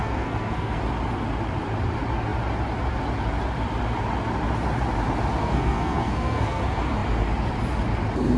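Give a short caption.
Road traffic on a city street.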